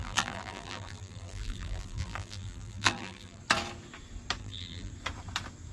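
Metal ladle clinking and scraping against a steel wok and crab shells while stirring crabs in coconut-milk sauce: irregular knocks, the loudest about two and a half and three and a half seconds in, over a steady low rumble.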